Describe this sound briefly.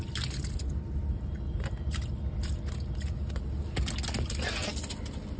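Shallow water on a boat deck sloshing and splashing as a pufferfish is handled in it, with scattered short crunchy clicks over a steady low rumble.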